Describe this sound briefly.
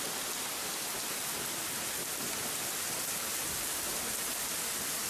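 Heavy rain pouring steadily during a thunderstorm.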